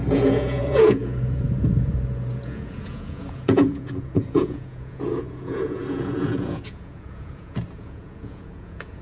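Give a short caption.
A knife scraping and picking at squeezed-out plumber's putty around a stainless-steel sink drain flange: scattered sharp clicks and scrapes of the blade on the metal, the sink ringing briefly with each.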